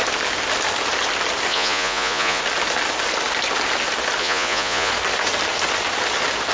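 Rain falling steadily, an even hiss with scattered sharp drop ticks.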